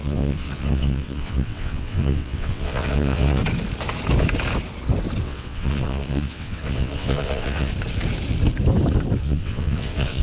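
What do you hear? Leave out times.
Wind rushing over an action camera's microphone while riding a hardtail cross-country mountain bike down a dirt trail, with a low rumble from the ride.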